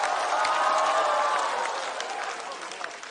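Studio audience applauding, with a few voices calling out over the clapping; the applause dies away toward the end.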